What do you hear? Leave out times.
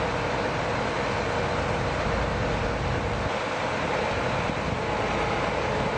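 John Deere tractors running while a Brent 1082 grain cart's auger unloads wheat into grain wagons: a steady machinery drone.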